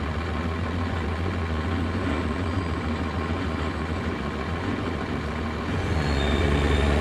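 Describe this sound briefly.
Cummins ISC diesel engine of a 1999 NovaBus RTS transit bus, heard from inside the bus, running with a steady low hum.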